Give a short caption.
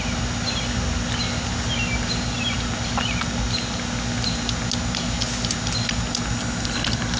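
Newborn goat kids sucking milk from feeding bottles: scattered soft wet clicks and smacks of suckling, over a steady low hum.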